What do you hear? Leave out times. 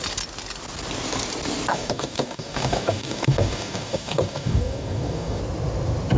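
A few sharp clicks and knocks.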